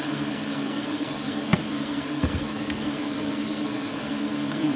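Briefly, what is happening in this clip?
Steady mechanical hum from a running motor, with a slow regular pulse in it. A few light knocks from handling break in.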